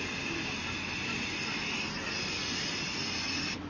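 Gas hissing steadily from an LPG cylinder's valve under a smothering blanket, the fire already starved of oxygen; it cuts off suddenly near the end as the valve is shut.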